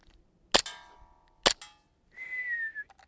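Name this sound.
airsoft pistol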